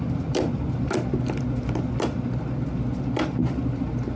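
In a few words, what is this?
slime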